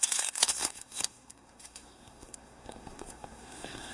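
Foil trading-card pack wrapper crinkling as it is handled and opened. This lasts for about the first second, then only faint rustles.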